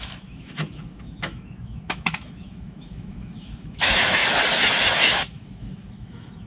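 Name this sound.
power tool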